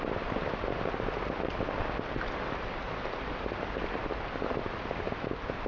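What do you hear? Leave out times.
Heavy rain falling on wet pavement and road, a steady hiss of spattering drops.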